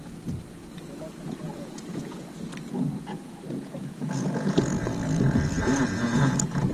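Wind on the microphone and open-water ambience aboard a fishing boat. About four seconds in, a louder sound with a steady pitch comes in and builds toward the end.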